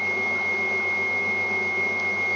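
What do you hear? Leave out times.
Electric pottery wheel running.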